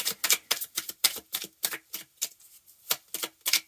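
A deck of tarot cards being shuffled by hand: a quick, uneven run of card slaps and clicks, about five or six a second.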